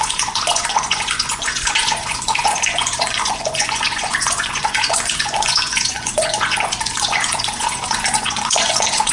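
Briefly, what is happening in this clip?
Water gurgling and trickling steadily, full of small, irregular splashes and drips.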